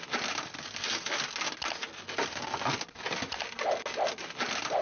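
Latex modelling balloons rubbing and squeaking: a dense run of crackly squeaks, with three short higher squeaks in the last second and a half.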